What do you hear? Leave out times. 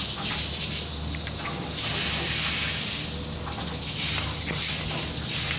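Steady hiss of water rushing under pressure through the fill hose and pipe header of a geothermal ground loop being flushed to purge air, over a low steady hum.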